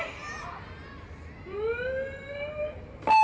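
Voices calling out with long drawn-out pitched cries: a rising call about one and a half seconds in, then a sudden loud high call near the end, held and slowly falling in pitch.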